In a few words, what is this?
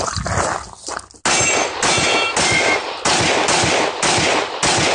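pistol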